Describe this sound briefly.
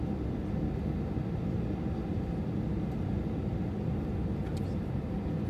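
Steady engine and airflow noise heard inside the cabin of an easyJet jet airliner on final approach: a constant low rumble with a faint steady hum above it.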